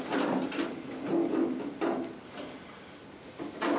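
Steel bedside patch panel being pressed and shifted by gloved hands against a 1985 Chevy K10's bedside: a few short sheet-metal clicks and light scrapes at irregular intervals, the loudest near the end, as the panel is test-fitted into the cut-out.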